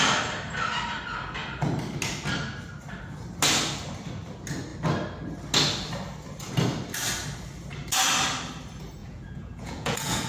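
Demolition of a gypsum board ceiling: irregular thuds and knocks, one every second or two, as boards and metal ceiling framing are worked loose and pulled down.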